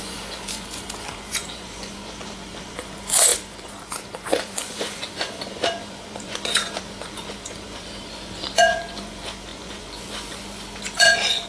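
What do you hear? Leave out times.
Metal spoon clinking against a ceramic soup bowl several times, some clinks ringing briefly, with close-miked chewing and mouth sounds of eating soup between them. A faint steady hum runs underneath.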